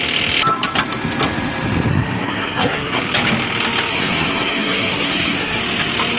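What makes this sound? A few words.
engine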